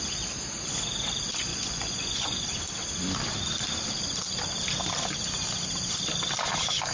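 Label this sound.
insects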